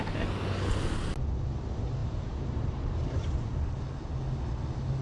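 Wind buffeting the microphone in a steady low rumble, over sea surf washing on the rocks; the hiss above it drops away a little over a second in.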